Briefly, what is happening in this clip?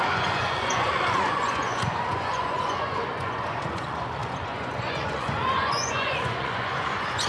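Steady din of many overlapping voices from players and spectators during a volleyball rally, with scattered sharp thumps of volleyballs being hit and bouncing.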